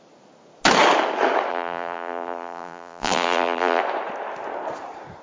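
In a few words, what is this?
pistol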